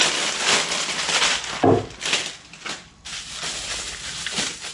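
Clear plastic wrapping crinkling and rustling as it is handled and pulled apart, with one sharp knock about one and a half seconds in.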